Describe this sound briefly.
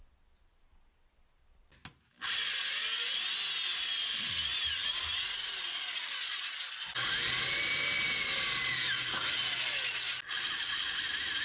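Right-angle power drill boring through a metal exhaust pipe, the bit grinding and squealing as it cuts while the motor's pitch wavers.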